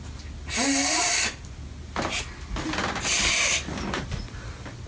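A person breathing out hard near the microphone, twice: about a second in, a breathy exhale with a little voice in it, and just past three seconds a longer hiss of air.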